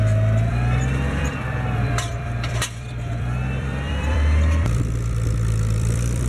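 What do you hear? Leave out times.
Case IH 1056 XL tractor's six-cylinder diesel engine running while ploughing with a four-furrow plough.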